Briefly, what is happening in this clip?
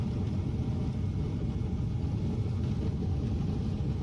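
Cessna 150's four-cylinder Continental O-200 engine running at low power inside the cockpit, with the propeller turning slowly and the aircraft rolling across a grass runway after landing; a steady loud drone.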